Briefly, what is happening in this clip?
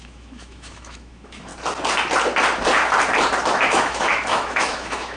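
Audience applauding.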